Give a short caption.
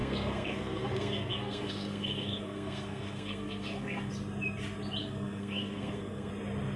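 Small birds chirping in quick, scattered bursts over a steady low hum.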